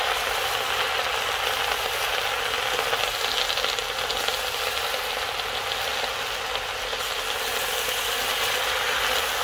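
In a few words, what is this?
frying food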